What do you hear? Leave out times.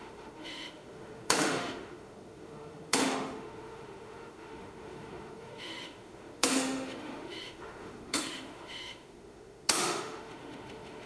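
Metal panels on top of a piezo-sensor sound installation struck again and again with a metal wrench.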